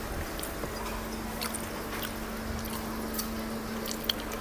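Chewing, with a few light clicks of a spoon against the plate, over a steady low hum.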